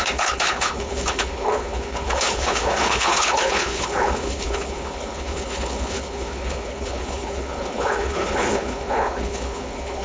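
Metal utensils clinking and scraping as grilled fish is lifted into a cast-iron skillet: a quick run of clicks and clatters at the start, another about two and a half seconds in, then quieter handling near the end, over a steady low hum.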